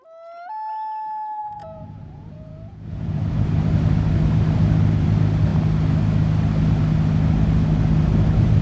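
Common loon wailing: a long call that rises, steps up to a higher note and holds, then a shorter second note. About two and a half seconds in, a steady engine drone with a low hum starts and continues.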